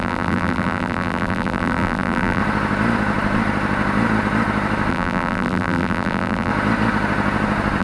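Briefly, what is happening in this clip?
Honda CBR600RR inline-four engine idling steadily.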